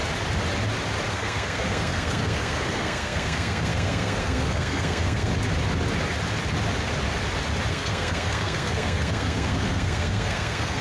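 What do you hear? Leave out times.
Thunderstorm: steady heavy rain falling.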